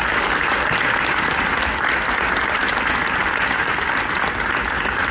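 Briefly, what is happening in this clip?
Audience applauding.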